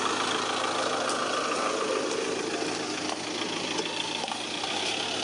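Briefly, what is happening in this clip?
An engine idling steadily, its low hum shifting slightly a few times, with indistinct voices in the background.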